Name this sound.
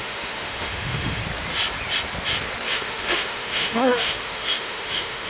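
bee smoker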